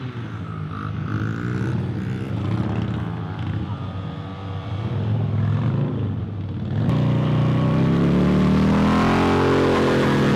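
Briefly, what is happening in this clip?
Stunt motorcycle engines revving up and down hard, with the rear tyre squealing in burnouts.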